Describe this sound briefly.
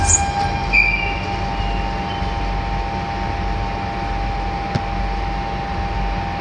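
Siemens C651 metro train braking to a stop.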